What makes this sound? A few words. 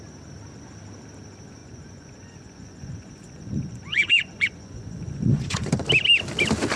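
duck call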